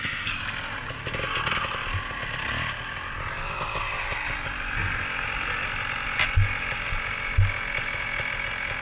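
Dirt bike engines running at low idle at a distance, a faint steady mechanical clatter, with two short low thumps on the microphone about a second apart near the end.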